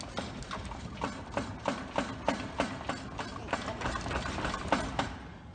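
Mechanical clicking in a quick, fairly regular run of about three clicks a second over a low rumble, stopping about five seconds in.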